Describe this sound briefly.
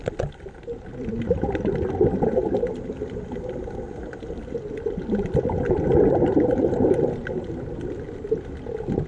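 Scuba diver's exhaled bubbles bursting from the regulator exhaust, heard underwater.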